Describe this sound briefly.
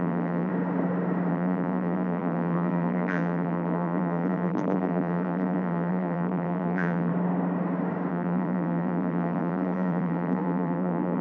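Subway car interior noise: a steady rumble with a constant low hum and a faint higher whine, with a few short sharp clicks scattered through.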